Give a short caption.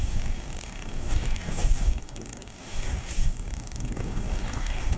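Lake water lapping and splashing close to a float tube as it moves along.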